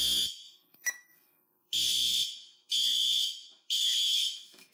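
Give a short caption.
A System Sensor SpectrAlert Advance fire alarm horn is sounding the temporal-three evacuation pattern: three high-pitched beeps.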